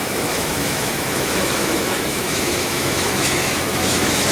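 Freight train cars rolling past at steady speed: a continuous rumble and rush of steel wheels on rail, with a few faint clicks in the second half.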